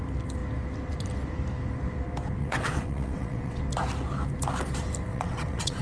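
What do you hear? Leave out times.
Eating at a bowl: a fork clicking and scraping against the bowl a few times.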